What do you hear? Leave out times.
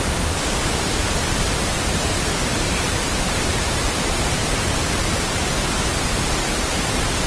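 Steady, even background hiss with no other sound.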